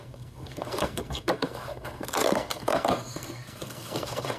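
Plastic baggies being pulled out of a cardboard toy box: rustling and scraping of plastic and cardboard, with two louder rustles about halfway through.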